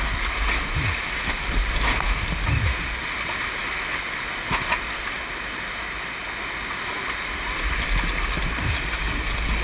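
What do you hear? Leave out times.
Whitewater rapids rushing and splashing around an inflatable raft, a steady hiss of churning water over a low rumble, with a few sharp knocks along the way.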